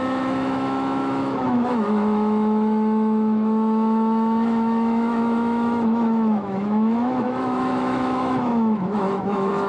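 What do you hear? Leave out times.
Rally car engine heard from inside the cockpit at speed, held high in the revs and climbing slowly, with several sudden drops and pick-ups as the driver lifts and changes gear.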